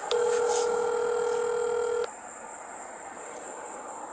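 Telephone ringback tone heard through a phone's speaker: one ring, a steady low tone lasting about two seconds that stops abruptly, while the call to a mobile number waits to be answered.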